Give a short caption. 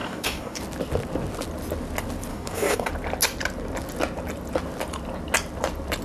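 Close-up eating sounds: irregular crunching and chewing of a crusty baguette sandwich with pork pâté and crisp cucumber slices, with louder bursts of bites now and then.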